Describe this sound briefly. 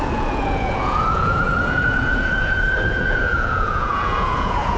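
An emergency vehicle's siren on a slow wail: the pitch rises, holds high.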